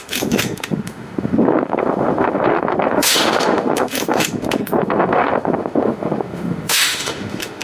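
Two suppressed shots from a .308 pistol fitted with a Q Thunder Chicken suppressor. They come about three and a half seconds apart, the first a little over two and a half seconds in and the second about six and a half seconds in.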